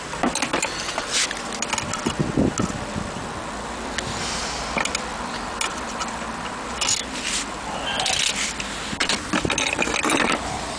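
Handling noise from small metal gramophone parts and a steel tape measure being moved about: scattered clicks, knocks and light scrapes, with the loudest run of knocks about nine and a half seconds in.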